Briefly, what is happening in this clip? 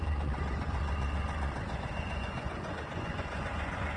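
Heavy diesel truck engine idling steadily.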